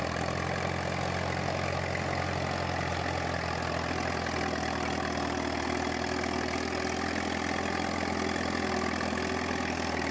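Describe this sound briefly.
Vintage farm tractor engine running steadily while pulling a plow through the field.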